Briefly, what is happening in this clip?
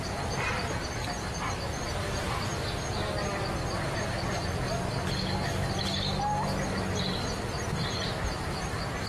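Forest ambience: a steady, finely pulsing high insect drone.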